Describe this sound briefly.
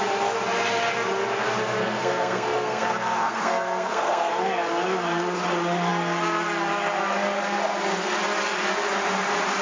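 Several junior sedan race cars' engines running hard on a dirt oval, the pitch of the engines rising and falling as the cars lap.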